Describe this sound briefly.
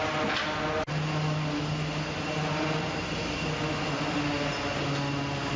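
Fish-processing line machinery and conveyors aboard a ship, running with a steady hum of several held tones.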